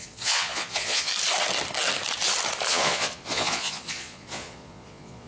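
Crinkling plastic wrapper of a trading card pack being torn open and handled, in a run of crackling bursts that stops about four and a half seconds in.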